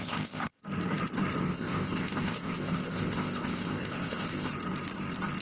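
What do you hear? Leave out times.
Engine-driven sugarcane crushing mill running steadily under load.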